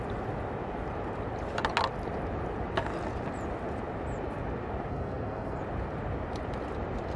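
Plastic bottle floats and sticks of a bottle fishing trap being handled: a quick cluster of clicks and knocks about one and a half seconds in, another single click about a second later and a light one near the end, over a steady rushing background.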